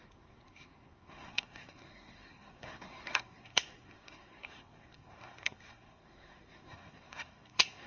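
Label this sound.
knife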